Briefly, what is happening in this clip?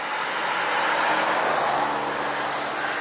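A car passing close by on a paved road.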